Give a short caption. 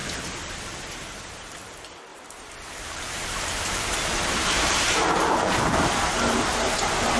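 Torrential rain pouring steadily, with thunder rumbling underneath.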